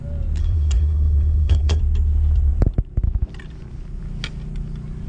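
Riding a fixed-grip Doppelmayr chairlift: a steady low rumble with scattered sharp clicks and creaks. A heavier low rumble in the first half cuts off abruptly about three seconds in.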